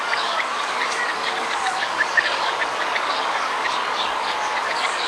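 Ducklings peeping: a dense, steady chatter of many short high peeps, with a couple of louder ones a little over two seconds in.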